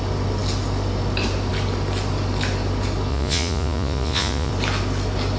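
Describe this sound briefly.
Close-miked chewing of a fresh chili pepper: irregular small clicks and crunches from the mouth, over a steady low electrical hum.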